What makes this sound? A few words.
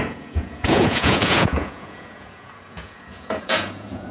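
knock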